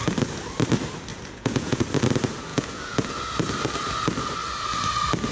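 Fireworks firing from the ground: a rapid, irregular run of sharp bangs and pops. There are short rising whistles near the start, and a long high whistling tone from about two and a half seconds in.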